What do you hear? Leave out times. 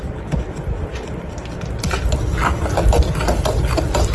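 A fork stirring thick, lumpy cornbread batter in a glass mixing bowl: soft wet squishing with irregular light clicks and scrapes of the fork against the glass.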